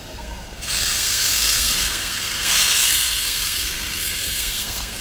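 Steam locomotive 8630 (JNR 8620 class) venting steam through its open cylinder drain cocks as it starts to move off. It makes a loud hiss that starts suddenly about a second in, swells near the middle and eases off toward the end.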